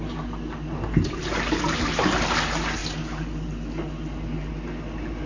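Hot sterilising water pouring out of a plastic homebrew pressure barrel into a kitchen sink, a rushing gush that starts about a second in and lasts about two seconds.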